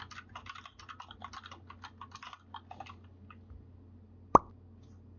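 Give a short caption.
Typing on a mechanical keyboard fitted with rubber O-rings under the keycaps.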